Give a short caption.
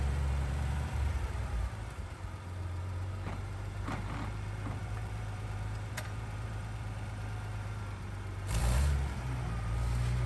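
International 560's six-cylinder gasoline engine running.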